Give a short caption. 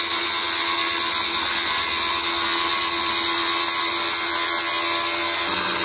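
Belt grinder running, its sanding belt making a faint, steady hiss.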